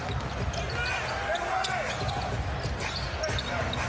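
A basketball being dribbled on the hardwood court, heard over the steady noise of the arena crowd.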